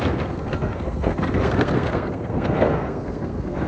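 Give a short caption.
Wind buffeting the phone's microphone in gusts.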